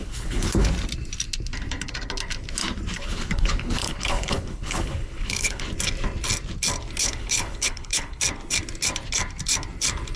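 Hand ratchet with a T27 Torx bit clicking as it backs out a screw of the oil filter cover. A single sharp knock about half a second in, then a steady run of clicks, about four a second, through the second half.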